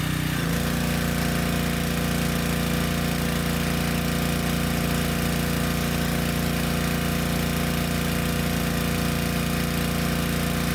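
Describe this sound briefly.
Yamaha PowerStroke 3100 PSI gas pressure washer engine and pump running steadily, with the hiss of its spray.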